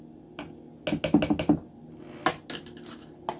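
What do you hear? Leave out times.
Measuring spoon scooping cornstarch from a plastic canister and tapping it into a plastic mixing bowl.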